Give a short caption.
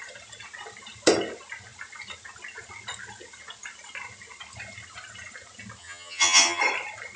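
Potato fritters deep-frying in hot oil in a frying pan: a faint sizzle full of scattered crackles and pops. A few louder clicks come as the fritters are turned with a slotted spatula.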